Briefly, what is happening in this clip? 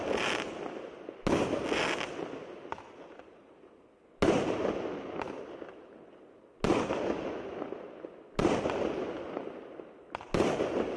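25 mm, 20-shot firework cake (shot-tube battery) firing.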